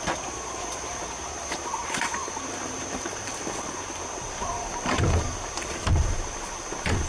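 New-construction window frame knocking against the plywood wall sheathing as it is lifted and set into the rough opening: a couple of light clicks, then three heavier thumps about a second apart near the end.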